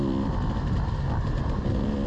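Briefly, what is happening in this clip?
Off-road race engine revving up and easing off again and again while racing over trail, its pitch rising and falling several times over a rough, rumbling low end.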